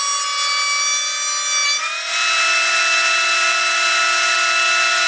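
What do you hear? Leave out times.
Ryobi benchtop thickness planer running with a steady high motor whine.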